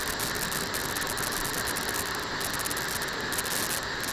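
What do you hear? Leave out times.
Marinated liver pieces frying in hot oil in a kadai: a steady sizzle.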